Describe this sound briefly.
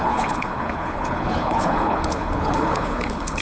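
Allen key turning a screw into a plastic door handle: scattered faint small clicks over a steady background hiss.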